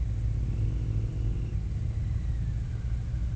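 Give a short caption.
Harley-Davidson touring motorcycle's V-twin engine running steadily under way.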